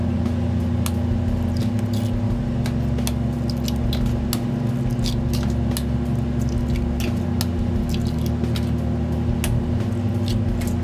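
Eggs being cracked one after another into flour in a stainless steel bowl: a series of sharp clicks as the shells knock and break, with soft wet squishes as the eggs drop in, over a steady low hum.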